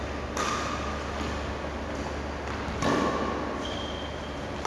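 Badminton racket strikes on a shuttlecock during a rally, echoing in a sports hall: three sharp hits, the last near the end the loudest.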